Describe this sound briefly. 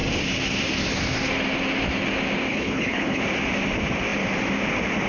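Wind buffeting the microphone over the rushing wash of a large ship's wake, with the ship's machinery humming steadily underneath.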